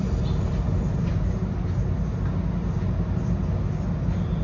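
An Enoshima Electric Railway train standing still with its onboard electrical equipment running: a steady low hum, heard from inside the driver's cab.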